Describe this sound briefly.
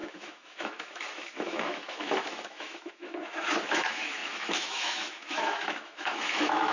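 Cardboard shipping box being opened by hand, its flaps and packaging pulled and handled, with irregular rustling, scraping and crackling clicks throughout.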